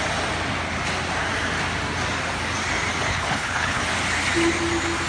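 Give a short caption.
Several electric RC buggies from the 17.5-turn brushless class racing on a dirt track, making a steady, even noise of motors and tyres.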